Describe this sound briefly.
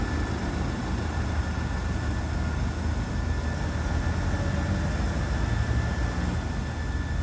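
Steady low engine rumble of street traffic, with a faint steady high-pitched whine over it.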